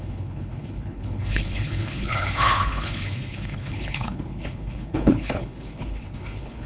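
Water poured from a container into a wooden bowl of raw long-grain rice, splashing for about three seconds with the pitch rising as the bowl fills. This is rinsing the rice before cooking. A single knock follows about a second later, then faint swishing as a hand stirs the rice in the water.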